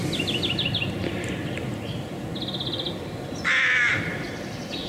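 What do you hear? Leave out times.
Outdoor birdsong: small birds singing short phrases of rapid high notes again and again.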